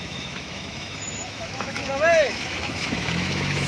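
A vehicle running on a rough road, with a steady noisy rumble and a low engine hum that grows toward the end. About two seconds in there is one short call that rises and falls in pitch.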